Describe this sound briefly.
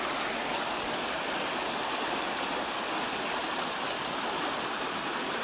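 Shallow rapids of a small rocky stream rushing steadily.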